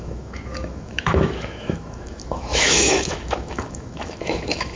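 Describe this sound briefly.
Close-miked eating of saucy instant noodles: wet slurps as noodle strands are sucked in, chewing, and frequent small clicks of chopsticks against a plate.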